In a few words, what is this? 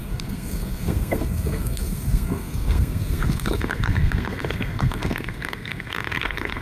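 rain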